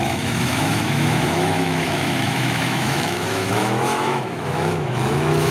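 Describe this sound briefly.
Several demolition derby cars' engines revving hard over and over, their pitch rising and falling as the drivers spin their wheels in the mud and ram one another.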